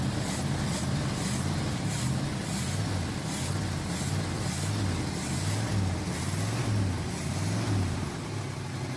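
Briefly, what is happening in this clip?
Chevy 454 big-block V8 with a Quadrajet four-barrel carburettor and its air cleaner off, running just after being started for the first time in 14 years.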